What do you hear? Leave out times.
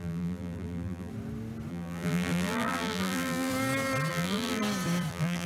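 Snowmobile engines revving at a drag-race start.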